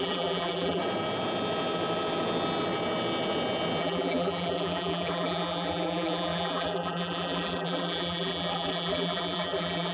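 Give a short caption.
Helicopter engine and rotor running, heard from inside the cabin: a steady, loud drone with a high whine.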